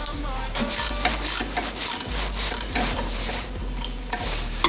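Hand ratchet wrench clicking in short bursts, about five swings, as a bolt on the car's underside is turned.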